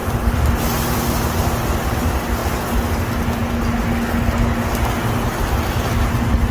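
Steady outdoor noise: a fluctuating low rumble like wind buffeting the microphone, with a steady low hum underneath.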